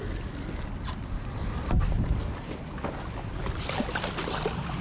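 Steady low rumble of wind on the microphone over choppy canal water, with a single sharp knock about two seconds in.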